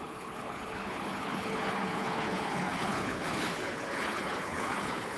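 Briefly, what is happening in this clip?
Train running through a railway station, with the noise of wheels on rails.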